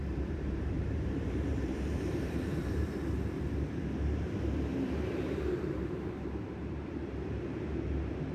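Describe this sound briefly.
Grand Central Class 180 Adelante diesel multiple unit running, its Cummins diesel engines and wheels on the rails making a steady low rumble.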